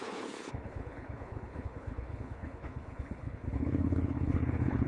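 Hyosung GT650's V-twin engine idling with an uneven low pulsing beat, heard from the rider's helmet camera. About three-quarters of the way through it grows louder and steadier as the engine picks up revs. Before that, under a second in, a hiss of road and wind noise cuts off abruptly.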